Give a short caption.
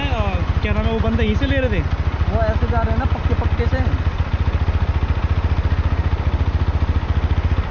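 TVS Apache 160 motorcycle's single-cylinder engine running steadily at low revs.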